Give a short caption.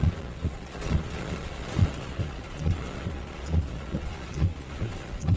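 Rain and road noise heard from inside a car driving through a heavy storm.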